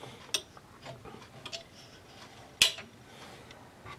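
A few scattered light clicks and knocks of a small screwdriver and other small objects being handled on a workbench, the sharpest about two and a half seconds in.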